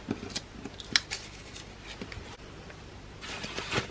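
Paper banknotes handled on a wooden table and slid into a laminated cash envelope: a few short, crisp crackles and taps, then a longer rustle with a soft thump near the end.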